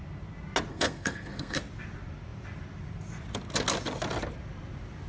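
Sharp plastic clicks and knocks as an HP 19A imaging drum and the printer's internal parts are handled inside an open HP LaserJet M203dn: four separate clicks in the first two seconds, then a quick cluster of clicks and rattling a little past the middle, over a low steady hum.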